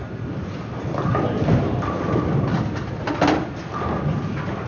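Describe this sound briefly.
Bowling alley din: bowling balls and pins on the lanes making several sharp knocks and thuds over background chatter.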